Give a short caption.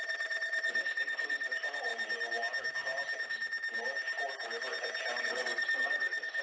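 NOAA weather alert radio sounding its alarm: a rapid, steady beeping in one high tone, the alert for an issued Flash Flood Warning.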